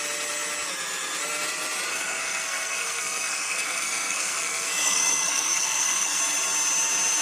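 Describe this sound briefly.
A lathe toolpost spindle's motor starts up and is stepped up in speed several times.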